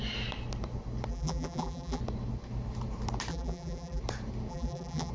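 African grey parrot cracking and nibbling an in-shell almond with its beak: irregular sharp clicks and cracks, about a dozen, over a low steady hum.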